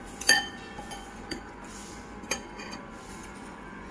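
Metal spoon and fork clinking against a ceramic noodle bowl: a sharp clink about half a second in, the loudest, then lighter clinks about one and two seconds later.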